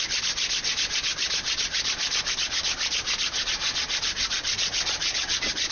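Two palms rubbed together fast, a dry brushing sound at an even rate of about eight strokes a second.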